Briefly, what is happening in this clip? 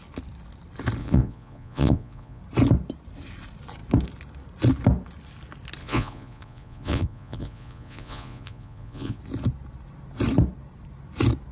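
Hands squishing and folding a thick pink slime full of beads in a metal bowl.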